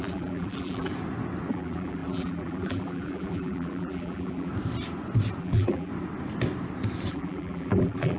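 Hands smoothing a taped paper template on a hard plastic case lid, with faint rustles and light taps over a low steady hum. Near the end a black plastic mounting plate is put down on the lid: two sharp knocks in quick succession, then one more.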